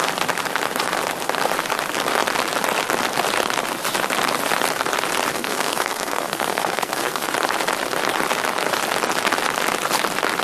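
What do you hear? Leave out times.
Steady rain falling, with many small, sharp drop hits over an even hiss.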